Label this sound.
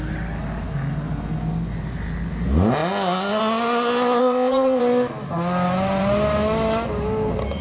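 rally car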